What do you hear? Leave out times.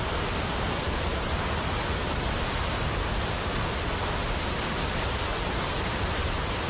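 Steady rushing of a mountain stream and waterfall, an even wash of water noise.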